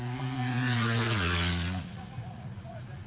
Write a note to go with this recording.
moto three free practice two ... maggotts ... dpa 4060s to Mixpre3 ...